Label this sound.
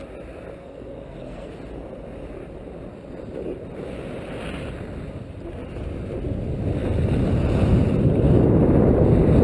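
wind and skis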